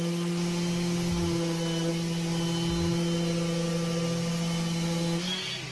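Random orbital sander running steadily as it sands the end grain of a wooden cutting board. Near the end its tone changes and the lower hum drops out as it comes off the board.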